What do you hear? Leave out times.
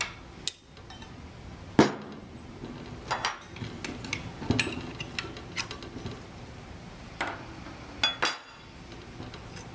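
Stainless steel sampler housing and parts being handled on a workbench: scattered metallic clinks and knocks as the housing is stood on end and its packing spacers are taken out.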